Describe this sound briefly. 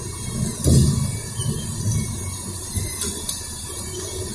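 Small electric motor of a wired metal construction-kit model vehicle running with a steady mechanical whir, with a few sharp clicks and knocks from its parts.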